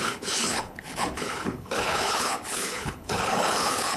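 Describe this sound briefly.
Plow plane cutting a rebate along the edge of a heavy hardwood board in rapid repeated rasping strokes, each one shaving wood.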